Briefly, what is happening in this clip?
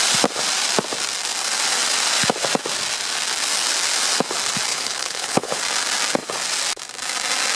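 Ground-launched fireworks going off: a steady hiss of rising comets and fountains with many sharp bangs and crackling bursts.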